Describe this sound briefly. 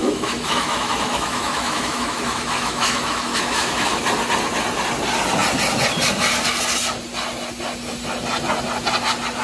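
Pet blow dryer running steadily: a loud rush of air over a steady motor hum, as the nozzle is worked over a wet puppy's coat.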